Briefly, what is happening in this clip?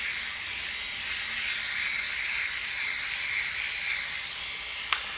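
Flawless Legs battery-powered hair remover running against the skin of a leg, a steady high whirring buzz.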